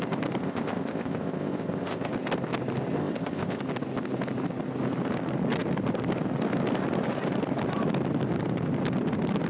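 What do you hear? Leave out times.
Motorboat under way: its engine running steadily under the rush of water past the hull, with wind buffeting the microphone.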